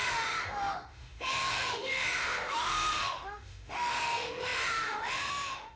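A group of children's voices raised together in unison, in loud phrases about two seconds long with short breaks between them.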